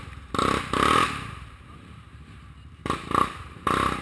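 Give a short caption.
ATV engine revving in uneven bursts as the quad churns through deep mud and water, with splashing and scraping against the machine.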